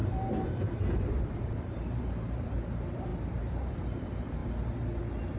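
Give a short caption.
Steady low hum and rumble inside the cab of an electric train standing at the platform.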